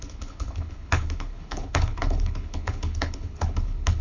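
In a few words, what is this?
keyboard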